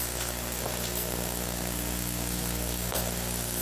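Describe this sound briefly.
Slotted metal spoon clicking against a stainless steel bowl and plate as fried potatoes are spooned out.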